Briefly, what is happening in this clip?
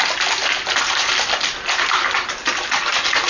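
Capped plastic soda bottle nearly full of sugar water and ginger being shaken by hand: liquid sloshing inside with a dense patter of small clicks from the plastic, as the sugar is mixed in to dissolve.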